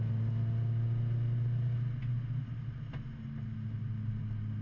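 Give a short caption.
A 1986 Volvo 245 race car's engine heard from inside the cabin at speed.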